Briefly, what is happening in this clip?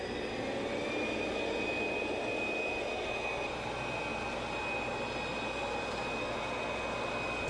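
Coredy L900 robot vacuum cleaner starting a cleaning run.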